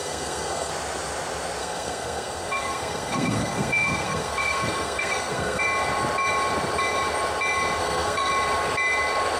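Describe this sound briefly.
Approaching diesel freight train.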